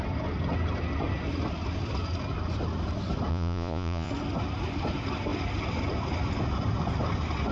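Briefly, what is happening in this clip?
The English Electric diesel engines of a Class 50 and a Class 37 locomotive running under power as they haul a train of coaches out, with a steady low hum. Scattered clicks come from the wheels passing over pointwork.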